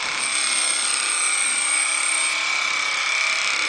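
Electric horse clippers running steadily as they cut through a horse's coat: a constant buzz with a high whine that drops out and comes back a couple of times.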